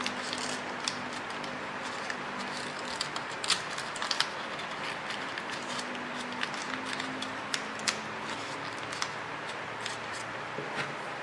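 Folded origami paper crinkling and clicking in the hands as its corners are worked and tucked in, many small sharp crackles over a steady hiss.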